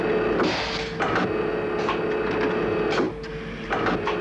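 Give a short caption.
Factory machinery: industrial robot arms working, a steady mechanical whirr with repeated short clunks and clicks.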